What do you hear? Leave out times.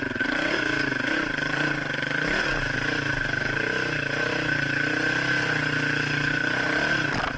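Dirt bike engine revving unevenly, its pitch rising and falling as it labours up a rutted climb.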